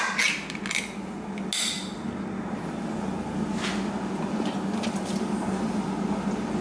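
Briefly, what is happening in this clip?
Metal utensils clinking and knocking against an enamel soup pot and an open tin can of chipotle chiles while the soup is seasoned.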